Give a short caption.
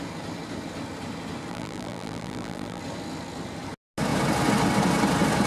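Coaches of a departing train rolling past, wheels clicking over the rail joints.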